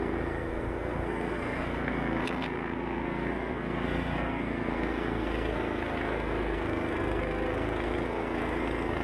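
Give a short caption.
Poulan Pro 24-inch snow thrower's 208cc Briggs & Stratton engine running steadily as the machine is driven along.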